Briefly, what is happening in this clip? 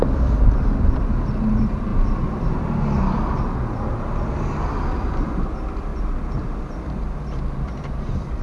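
Car driving in city traffic, heard from inside the cabin: a steady low engine and road rumble.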